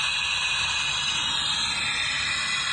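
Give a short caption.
Compressed-air-driven vacuum brake bleeder hissing steadily while it sucks brake fluid and air bubbles out of an ATV's front brake caliper through the open bleed screw and a clear hose, bleeding air from the brake line.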